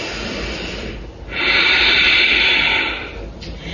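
A woman's slow, deep breath. The exhale is a long, steady hiss from about halfway through, lasting nearly two seconds.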